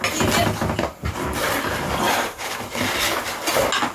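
A dog nosing and rummaging through crumpled paper inside a cardboard box: soft, irregular rustling and scraping of paper and cardboard.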